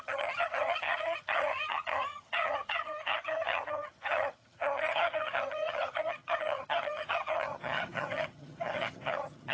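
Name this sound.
beagle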